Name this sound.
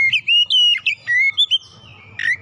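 magpie-robin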